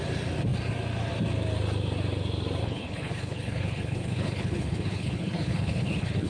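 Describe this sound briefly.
Motorcycle engine running steadily as it is ridden.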